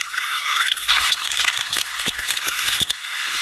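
Quick clicks, taps and rattles of hand tools and loose screws against a portable bandsaw's housing and a metal bench as the saw is taken apart. The sound is thin and tinny, with no low end.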